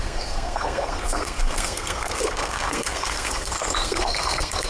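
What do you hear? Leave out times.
Small river flowing, with several birds singing and calling.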